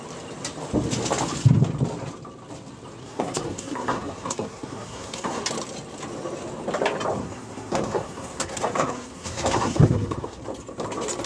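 Brunswick bowling pinsetter cycling, with bowling pins clattering and knocking as they drop into and ride around its older-style pinwheel, over the running machinery. There is no deep gonging from the pinwheel: this wheel is fairly quiet.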